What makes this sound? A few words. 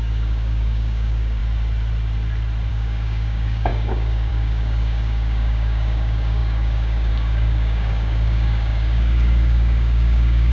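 tractor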